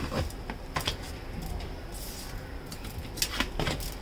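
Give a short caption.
A deck of tarot cards shuffled by hand: quick dry snaps and flicks of cards against each other.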